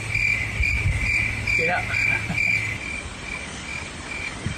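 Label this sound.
insect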